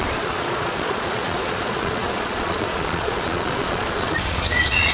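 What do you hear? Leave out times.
Nature ambience: small birds chirping now and then.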